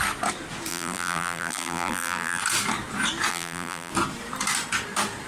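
Plastic toy train cars knocking and clattering against a wooden tabletop: a string of irregular sharp clacks, the loudest a little under two seconds in and near three seconds.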